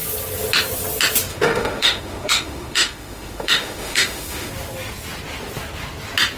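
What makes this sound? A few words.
clicks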